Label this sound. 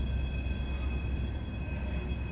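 train wheels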